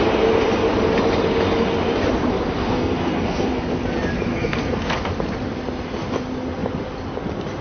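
Train running on the rails with a steady rumble, a few clacks and a faint squeal of wheels, slowly getting quieter.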